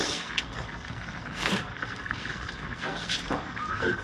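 Soft clicks and taps from an electric range's touch keypad being pressed to set the oven timer, with a faint high tone that rises near the end.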